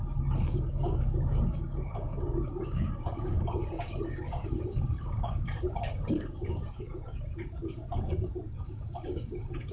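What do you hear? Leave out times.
Heavy truck's diesel engine running, heard from inside the cab as a deep steady rumble, with frequent rattles and knocks from the cab.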